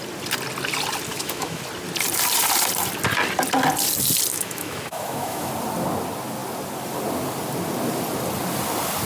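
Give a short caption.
Clothes being hand-washed in a plastic basin of water: sloshing.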